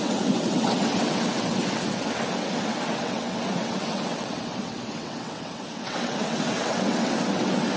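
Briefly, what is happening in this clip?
Ocean surf breaking and washing up on a beach.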